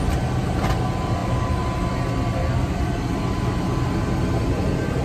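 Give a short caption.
Helicopter engine and rotor noise heard from inside the cabin: a steady, loud rumble with a thin, steady whine over it.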